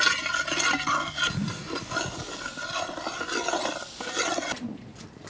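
Metal spoon stirring in a metal pot, scraping against the sides and bottom, until about four and a half seconds in.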